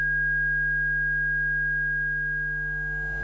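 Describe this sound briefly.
Electromagnetic fields made audible through induction headphones (coils and amplifiers): a steady high sine-like tone over several lower steady tones and a low electrical hum.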